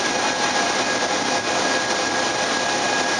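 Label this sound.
ship engine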